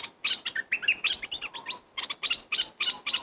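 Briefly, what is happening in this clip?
Bulbuls chirping and singing in a fast, dense run of short chirps, broken by a few brief pauses.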